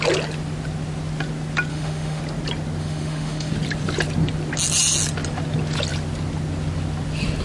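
A steady low motor hum, with scattered light clicks and a short hissing rush about four and a half seconds in.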